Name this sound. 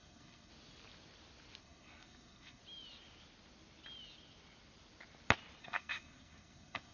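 bird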